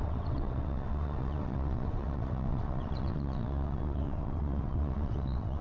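Steady low rumble of a car driving along a paved road, mostly road and tyre noise, with a few faint bird chirps now and then.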